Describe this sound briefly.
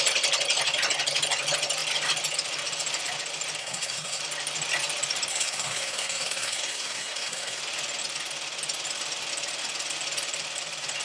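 Foot-pedalled W.F. & John Barnes No. 5 velocipede lathe running, its treadle cranks, flywheel, leather belt and spindle making a fast, steady mechanical clatter.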